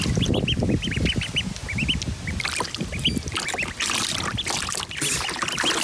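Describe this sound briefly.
Two Pekin ducklings peeping over and over in short, high calls as they paddle in a plastic paddling pool, with water sloshing and splashing around them.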